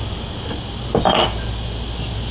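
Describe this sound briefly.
Light metallic clinks and taps from hands and a tool working on the stopped model glow engine.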